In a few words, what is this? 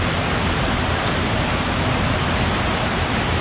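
rain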